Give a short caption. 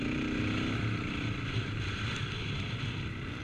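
KTM 450cc single-cylinder four-stroke dirt bike engine under way, heard through a helmet-mounted action camera.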